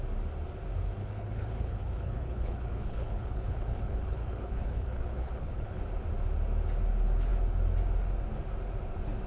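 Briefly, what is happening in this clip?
Interior of a city double-decker bus on the move: a steady engine and road rumble with a faint constant hum and cabin rattles.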